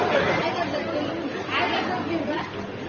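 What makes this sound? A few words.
voices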